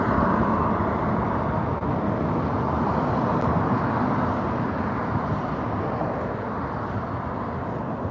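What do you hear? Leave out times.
Road traffic ambience: a steady rush of vehicles passing on a nearby road, swelling and fading a couple of times.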